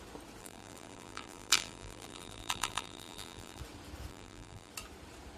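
Utensils knocking against a stainless steel bowl while spice powders are tipped into curd: one loud knock a little under two seconds in, then a quick cluster of taps about a second later with a brief metallic ring, and a lighter tap near the end.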